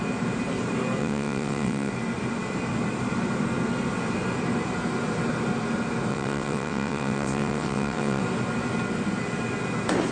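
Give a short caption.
Corded heat gun running steadily, its fan blowing hot air at a car's rear bumper.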